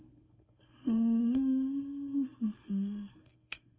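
A woman humming with her mouth closed: one long held note starting about a second in, then two short notes. A single sharp click near the end.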